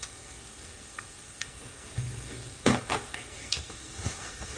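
A few soft, scattered clicks, then a paper napkin crackling as it is pulled out and unfolded about three seconds in, the loudest sound, followed by smaller paper rustles.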